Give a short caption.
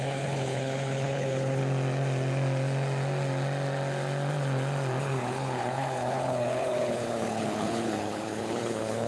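Semi truck's diesel engine held at full throttle under heavy load as it pulls the weight sled: a loud, steady drone whose pitch sags slightly as the pull goes on.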